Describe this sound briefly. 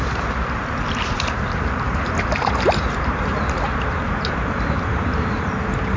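A hooked crucian carp splashing and thrashing at the water's surface against a steady outdoor hiss.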